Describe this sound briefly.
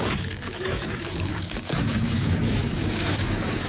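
A dark plastic bag crinkling and rustling as hands open it.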